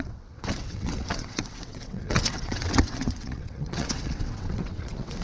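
Mountain bike descending a rough, leaf-covered dirt trail: a steady rumble of tyres and wind on the microphone, with irregular knocks and clatter from the bike rattling over bumps, the loudest about two and a half seconds in.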